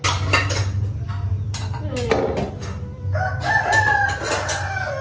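A rooster crowing: one long call that holds its pitch and then falls away, over a steady low hum. A few knocks and clatters come near the start.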